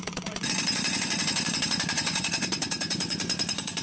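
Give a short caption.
Pneumatic moling machine (soil-piercing impact mole) hammering rapidly and without pause as it drives through the ground to pull the new poly water pipe.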